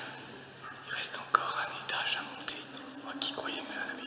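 A person whispering, over a faint low steady hum that stops about three seconds in.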